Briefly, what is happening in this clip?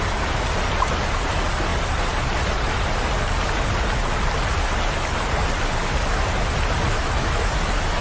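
Steady, even rushing noise of rain, played as a soothing sleep sound for a colicky baby.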